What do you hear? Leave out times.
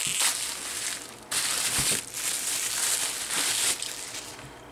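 Plastic bubble wrap crinkling and rustling in the hands as it is pulled off and balled up, with many short sharp crackles throughout.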